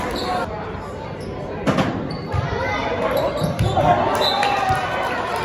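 A volleyball being played in a gym: one sharp hit of the ball about one and a half seconds in, then duller thuds of passes about one and two seconds later, with players calling out near the end.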